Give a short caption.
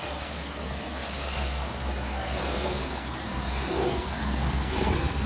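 Pressure washer jet hissing steadily as it rinses a car's side panels, with water spattering onto gravel.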